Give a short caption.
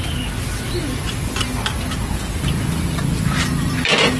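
Water splashing and dripping in a stainless-steel basin as raw pig legs are rubbed and rinsed by hand, in short irregular bursts with quieter gaps between.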